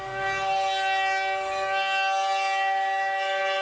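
Locomotive air horn sounding one long, steady chord, blown for a grade crossing. A low rumble under it fades out about halfway through.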